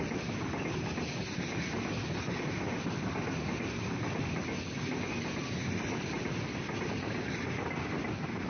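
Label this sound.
freight train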